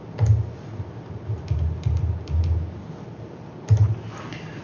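Scattered clicks with soft low thumps, about six over a few seconds, spaced irregularly like tapping or handling close to the microphone.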